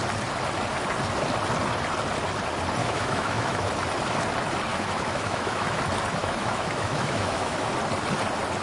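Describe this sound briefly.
Medium river rapids: water rushing and gurgling over rocks in a steady, even flow.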